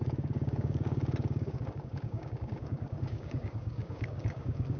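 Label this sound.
motorcycle engine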